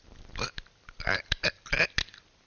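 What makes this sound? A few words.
mouth clicks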